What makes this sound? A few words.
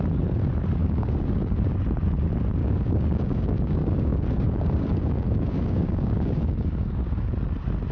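car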